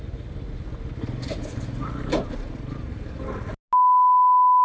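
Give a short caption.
Bajaj Pulsar N160 motorcycle running under way, with steady engine and road noise.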